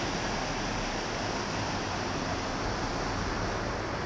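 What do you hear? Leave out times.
A river in flood: fast, swollen water rushing and churning through its channel, a steady, loud rush of water.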